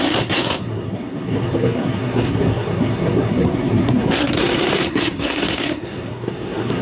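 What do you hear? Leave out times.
A ratchet on a long extension loosening the cam-cap bolts on a KX250F's cylinder head, in bursts of rapid clicking.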